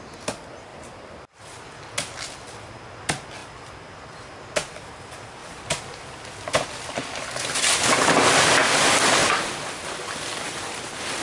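Single sharp knocks, one every second or so, then a louder rush of noise lasting about two seconds and a weaker one after it.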